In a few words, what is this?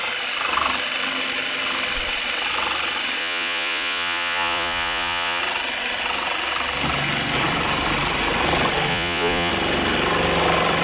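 jigsaw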